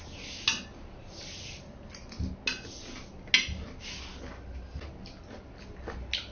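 Metal fork clinking and scraping against ceramic plates in several sharp strikes, the loudest about two and a half and three and a half seconds in, with close-up chewing sounds between them.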